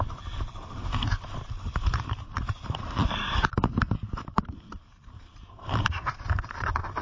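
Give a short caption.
Footsteps on a dirt path and gear rattling as a player moves: irregular clicks and knocks over a low rumble of handling and wind on a body-worn camera microphone.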